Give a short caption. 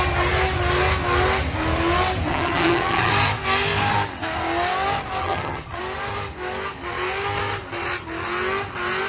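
Ford XE Falcon doing a burnout: the engine revs hard, its pitch rising and falling over and over, with the rear tyres spinning on the road.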